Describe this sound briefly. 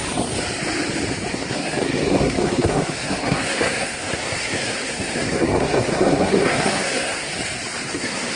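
Skis sliding and scraping over packed snow.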